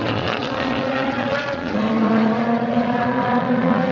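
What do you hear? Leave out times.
Porsche Cayman race cars' flat-six engines at racing speed: several cars going by with their pitch sliding up and down.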